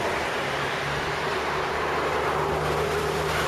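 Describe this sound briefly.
Wind rushing over the microphone of a bicycle-mounted camera on a fast downhill descent, with rumble from the tyres and road underneath.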